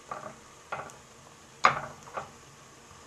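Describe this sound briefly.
Spatula stirring chopped garlic in hot oil in a nonstick frying pan.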